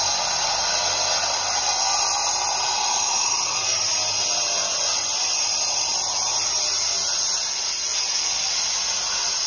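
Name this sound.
power tool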